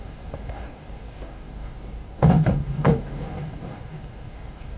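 Two hard knocks about two-thirds of a second apart, each with a low thud.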